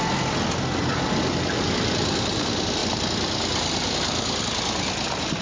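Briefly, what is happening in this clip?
Engines of vintage farm tractors, an old army-style jeep and a motorcycle running as they drive past one after another at low speed. Engine sound is continuous.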